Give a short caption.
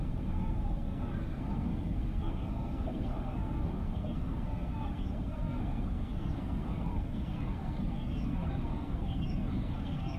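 A flock of birds calling in a continuous chatter of short calls, over a steady low rumble.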